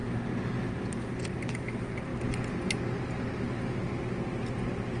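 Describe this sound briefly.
Steady low hum with a few faint, light clicks and ticks of handling, bunched in two clusters, from small die-cast metal toy cars and the camera being moved about by hand.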